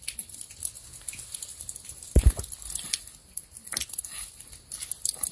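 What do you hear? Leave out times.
Footsteps crunching and crackling on dry fallen leaves and dirt, in irregular small crackles.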